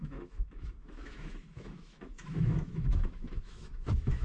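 Van front seat being swivelled round on a newly fitted swivel base: clicks and clunks from the release lever and turntable mechanism, with heavier thumps about two and a half and four seconds in.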